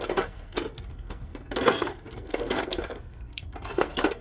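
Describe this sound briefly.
A lug wrench clinking and clanking against a car wheel's lug nuts as they are broken loose: repeated short metallic knocks, with several longer bursts of metal ringing and scraping.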